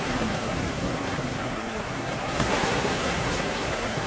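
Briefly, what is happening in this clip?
Sea waves breaking and washing on the shore in a steady wash of surf.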